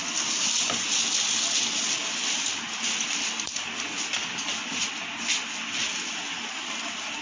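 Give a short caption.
Eggs being cracked on a bowl: a few short sharp taps of shell.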